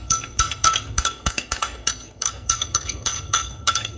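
Metal spoon repeatedly clinking and scraping against a glass bowl, about three or four sharp clinks a second, as thick yogurt is knocked out of the bowl.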